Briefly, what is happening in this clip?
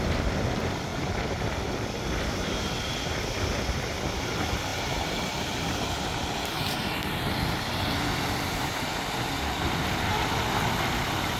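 Diesel engine of a heavy-haul semi tractor running steadily at low speed, a continuous deep rumble, as it pulls a long multi-axle trailer loaded with a large transformer through a turn.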